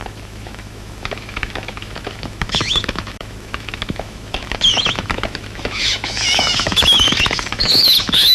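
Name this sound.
engine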